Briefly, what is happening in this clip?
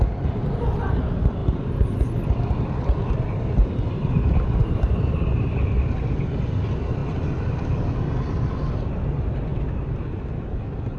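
Rumble and clatter of an HO scale model train running along its track, heard from a camera riding on the train, with the chatter of visitors in the hall.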